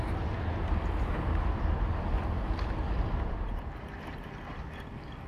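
Wind buffeting the camera microphone: a steady low rumble with a hiss over it, which drops to a quieter, even hiss about four seconds in.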